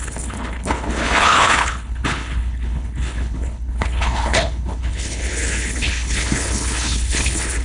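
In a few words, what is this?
gravel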